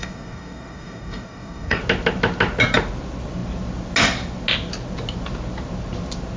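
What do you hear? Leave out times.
A metal spoon clinking and scraping against a can and a stainless mixing bowl.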